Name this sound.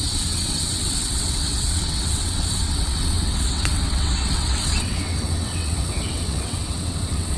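cicada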